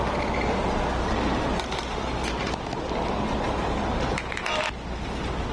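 Badminton rally over a steady arena crowd murmur: sharp racket strikes on a shuttlecock, with a quick cluster of hits about four and a half seconds in.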